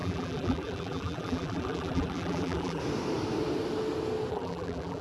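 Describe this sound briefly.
South Western Railway Class 450 Desiro electric multiple unit arriving at a platform and passing close by, slowing.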